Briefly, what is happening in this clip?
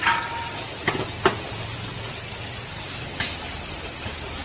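Metal clinks and knocks as a metal pressure-tank shell is handled and set down on a bamboo-slat table.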